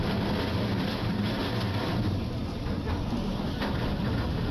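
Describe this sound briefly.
Streetcar running on the Iyo Railway Jonan Line, heard from inside.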